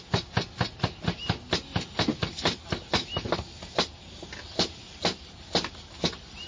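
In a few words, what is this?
clicks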